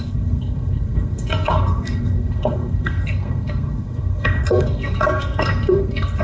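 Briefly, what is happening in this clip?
Small splashes and drips of bath water for most of the stretch.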